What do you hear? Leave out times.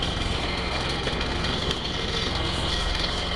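Scania L113CRL bus's rear-mounted 11-litre six-cylinder diesel running at idle, heard from inside the saloon as a steady low hum, with a steady high whine above it.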